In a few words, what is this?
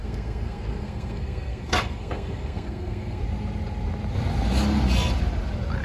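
forklift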